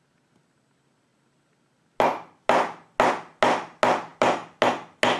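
Hammer blows driving a peg into the wooden handle of a lawnmower-blade knife: sharp, evenly spaced strikes, about two a second, starting about two seconds in.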